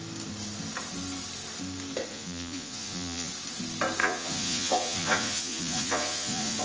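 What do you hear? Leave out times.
Chopped onion sizzling in hot oil in a nonstick pan, stirred with a wooden spoon that knocks and scrapes against the pan.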